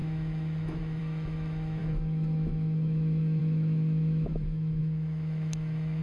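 A steady low hum with even overtones, with a few light clicks and taps of small parts being handled and two sharp ticks near the end.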